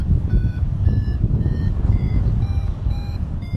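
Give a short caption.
XCtracer Mini IV variometer sounding its climb tone.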